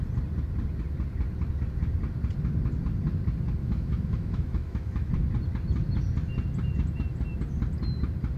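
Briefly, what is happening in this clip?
Freight train rolling by with a steady low rumble and fast, even clicking of wheels over the rails.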